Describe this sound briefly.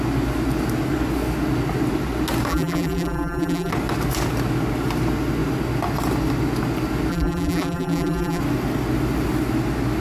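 A steady low mechanical hum, with scattered light clicks and taps of a plastic serving utensil against foil pans and a paper plate as pasta and meatballs are served.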